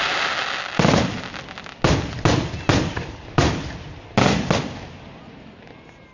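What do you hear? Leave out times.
Aerial firework shells bursting overhead: about nineteen sharp bangs, irregularly spaced and some in quick runs of two or three, each trailing off in a rolling echo.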